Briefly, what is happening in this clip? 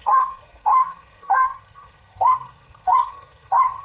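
White-breasted waterhen calling.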